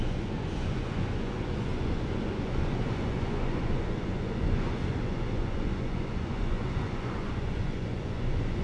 river Traun railway bridge, Linz - under bridge ambience
05:23 river Traun railway bridge, Linz